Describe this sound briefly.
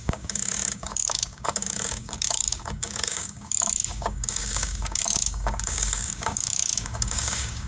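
A torque wrench ratcheting in repeated short bursts of clicks as the plastic oil filter cap is tightened down.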